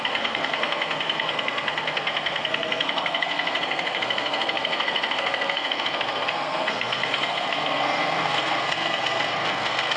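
Small electric motor driving a belt-and-pulley spindle, running with a fast, even pulsing clatter and a faint whine that slowly rises in pitch; about six and a half seconds in the rhythm changes and becomes less even.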